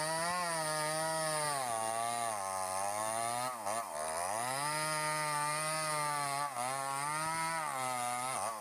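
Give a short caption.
Two-stroke chainsaw cutting through a sengon log.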